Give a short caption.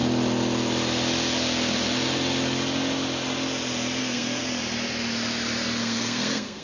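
Pro stock pulling tractor's turbocharged diesel engine under full load, its pitch climbing slowly.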